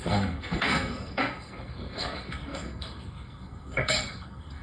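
A few faint, short clicks and knocks: one a little under a second in, another about half a second later, and a sharper one about four seconds in.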